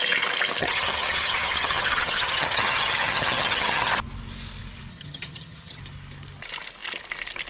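Whole menpachi frying in hot oil in a pan, the oil sizzling loudly as the fish go in. About four seconds in, it drops suddenly to a quieter sizzle.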